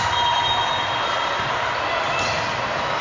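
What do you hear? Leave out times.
Volleyball struck during a rally in a large gym.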